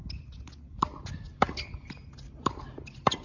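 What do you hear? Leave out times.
Tennis balls struck by racket strings in a volley drill.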